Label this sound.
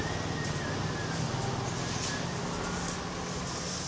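traffic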